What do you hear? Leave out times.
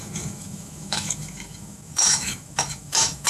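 Metal spoon scraping and clinking against a glass mixing bowl while scooping out sticky flake-and-honey dough: irregular sharp clinks.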